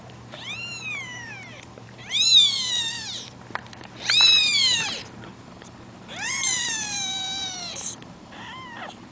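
Week-old kittens mewing: four drawn-out, high-pitched cries, each rising then falling in pitch, followed by a short faint one near the end.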